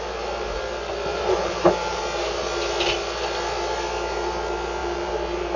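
Mabru SC05DC 12-volt cabin air conditioner running: a steady rush of air from the blower, with a single sharp click about one and a half seconds in.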